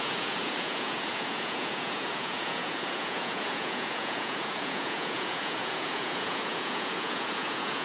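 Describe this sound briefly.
Swollen mountain river in flood: fast, muddy water rushing and churning over stones and boulders, a steady hiss with no change.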